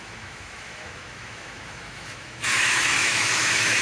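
Low steady hum of room noise, then about two and a half seconds in a loud, even hiss starts abruptly and holds steady.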